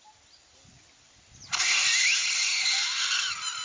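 Gas bursting out of a bloated dead elephant's cut belly: a sudden loud hissing rush starts about one and a half seconds in and keeps going, with thin squealing whistles rising and falling through it.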